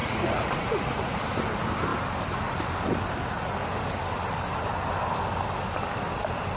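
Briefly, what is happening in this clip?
Crickets trilling in a steady, high, finely pulsed chorus, with a few brief faint ticks here and there.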